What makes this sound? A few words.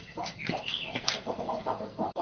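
rooster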